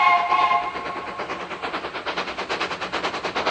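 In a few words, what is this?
steam train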